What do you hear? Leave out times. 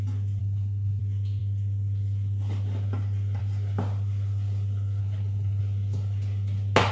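Wooden spoon knocking and scraping against a metal saucepan while stirring mince.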